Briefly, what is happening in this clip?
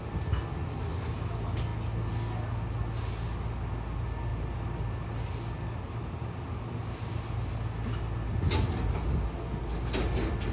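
Sliding passenger doors of a Hankyu commuter train opening and closing at a station stop, over the steady low hum of the stopped train. Hisses of air and a run of knocks come as the doors open.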